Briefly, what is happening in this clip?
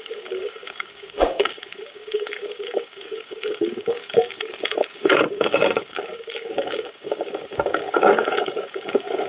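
Muffled underwater water noise heard through a camera housing, coming in uneven surges, with a few sharp clicks or knocks.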